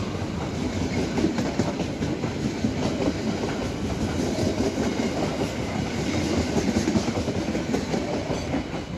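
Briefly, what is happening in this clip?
Diesel-electric locomotive and passenger coaches passing close by on a single track.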